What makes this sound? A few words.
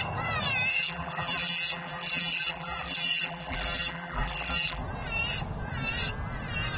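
predator call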